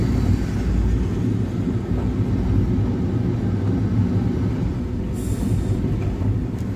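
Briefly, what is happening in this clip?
Steady low rumble of a vehicle's engine and tyres on a wet road, heard from inside the cabin while driving in rain.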